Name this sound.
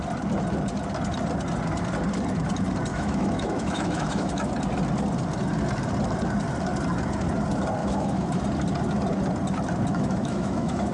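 steam locomotive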